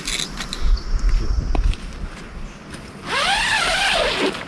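Rustling and knocks of a small camping tent being handled and set down on a rock, then a dog's whine that rises and falls in pitch, about a second long, starting about three seconds in.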